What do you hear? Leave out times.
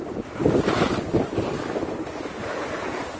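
Continuous scraping hiss of board edges sliding over packed, groomed snow while riding downhill, with wind buffeting the microphone.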